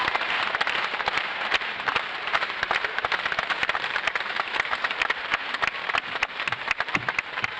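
Arena crowd applauding, a dense spatter of hand claps over a general crowd hubbub, with individual sharp claps standing out more in the second half.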